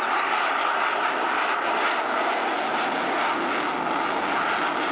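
F-16 fighter jet flying a display pass with its afterburner lit: loud, steady jet engine noise with a crackle running through it.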